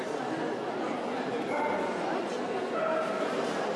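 Background chatter of a crowd in a large hall, with dogs whining and yipping, including two short high whines about two and three seconds in.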